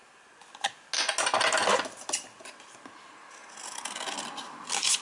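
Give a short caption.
A small stiff cardboard pocket calendar being handled and flexed between the fingers.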